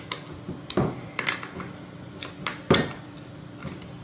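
Small clicks and taps of a screwdriver turning a bolt under a spacer on a robot-car chassis, with one louder knock about three seconds in.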